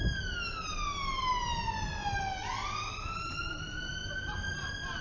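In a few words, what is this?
siren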